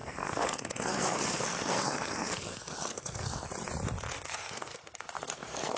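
Footsteps crunching through frozen snow: a steady run of crackly steps, dipping briefly about four and a half seconds in.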